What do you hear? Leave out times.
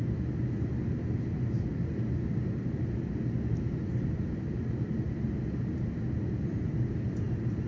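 Steady low rumble inside the cabin of an Airbus A330-900neo on final approach, made by its Rolls-Royce Trent 7000 engines and the airflow over the extended wing flaps, with a faint steady whine.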